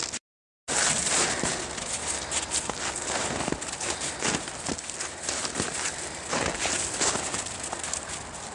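Footsteps crunching in snow, irregular crackly steps over a noisy outdoor background, with a brief cut to silence about half a second in.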